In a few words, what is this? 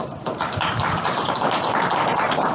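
applause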